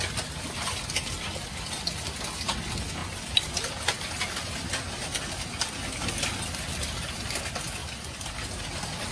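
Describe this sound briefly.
Heavy rain mixed with hail falling on a wooden deck: a steady hiss of rain with scattered sharp clicks of hailstones striking.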